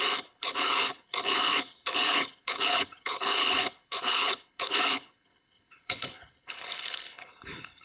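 Round file rasping across a cutter tooth of a Stihl 070 chainsaw chain, about ten even push strokes at about two a second. The gaps between strokes are the file being lifted on the way back, so it cuts only on the forward push. The filing stops about four and a half seconds in, followed by a sharp click and a short scrape.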